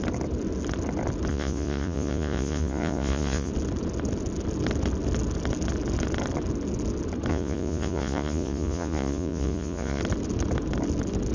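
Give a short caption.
Steady low wind rumble on the microphone of a camera riding along on a bicycle, mixed with the noise of tyres on tarmac. A few sharp knocks come from bumps in the road surface.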